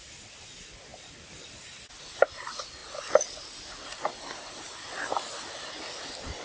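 Green bamboo tubes being turned by hand on a campfire: a few short, hollow wooden knocks and scrapes as they roll against each other and the stones, over a faint hiss of the fire.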